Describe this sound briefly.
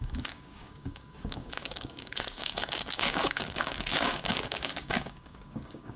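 Foil trading-card pack crinkling and tearing as it is ripped open and the cards are pulled out.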